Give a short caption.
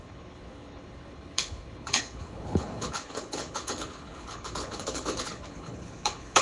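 Irregular sharp clicks and metallic taps.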